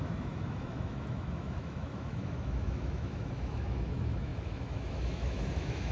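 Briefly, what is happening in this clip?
Siemens Combino (NF8U) low-floor light-rail trams running on the tunnel ramp.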